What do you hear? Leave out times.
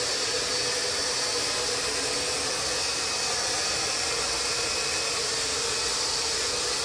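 Hand-held hair dryer running steadily: a continuous blowing hiss with a faint, even motor whine.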